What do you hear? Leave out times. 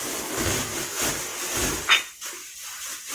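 Plastic wrapping rustling and crinkling in irregular bursts as a package is unwrapped by hand.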